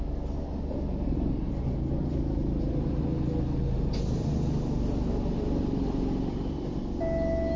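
Singapore MRT train heard from inside the carriage as it pulls into a station: a steady low rumble with motor tones, a short hiss of air about three and a half seconds in, and a steady high tone that starts near the end.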